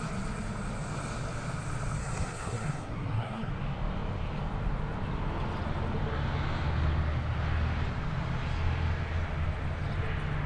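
Metre-gauge electric train running on the rails: a steady rumble with wheel-on-rail noise. The high hiss changes abruptly about two and a half seconds in, and the low rumble grows louder in the second half.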